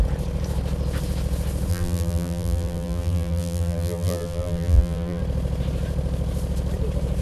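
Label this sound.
engine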